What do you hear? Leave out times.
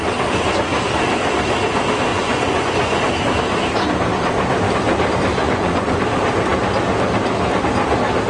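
Steam rack locomotive running, heard from inside its cab.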